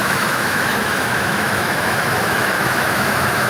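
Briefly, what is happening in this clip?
Steady rushing of running water: an even, unbroken hiss with no rhythm.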